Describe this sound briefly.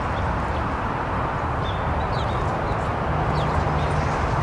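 Small songbirds giving short, high chirps and chip notes, scattered irregularly over a steady background rumble and hiss.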